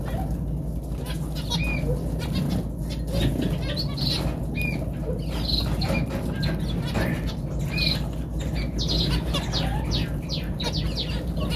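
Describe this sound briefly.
A flock of small aviary finches, among them Gouldian finches, fluttering their wings and pecking at seed held in a hand, with scattered short high chirps and calls throughout.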